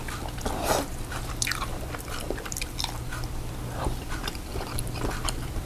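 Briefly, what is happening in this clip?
Close-miked eating sounds: chewing and biting food.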